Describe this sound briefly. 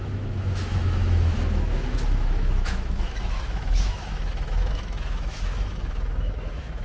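Street traffic noise: a low, uneven rumble.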